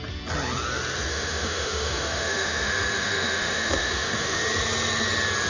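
Electric hand mixer running with its beaters in mashed potatoes in a stainless steel bowl. The motor's whine climbs about half a second in, then holds steady.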